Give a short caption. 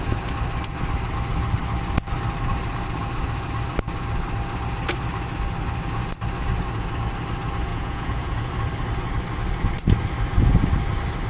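Diesel-hauled passenger train standing and idling: a steady low engine rumble that swells now and then, while it waits for the signal to clear.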